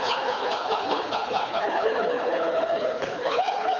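Theatre audience laughing.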